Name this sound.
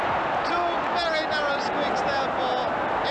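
crowd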